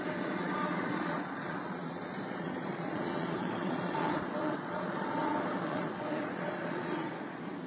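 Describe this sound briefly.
MultiCam CNC router spindle running and cutting grooves into sheet-stock panels.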